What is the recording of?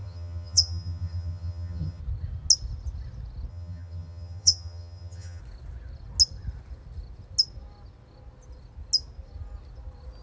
Soundscapes > Nature
Towee in the morning and sheep